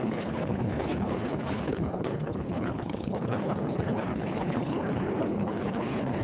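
Modified-class racing minibike's small engine running at racing speed, heard from on the bike, with wind buffeting the microphone.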